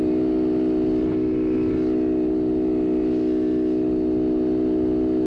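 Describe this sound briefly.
Racing quad's engine heard from on board, running hard at a nearly constant pitch.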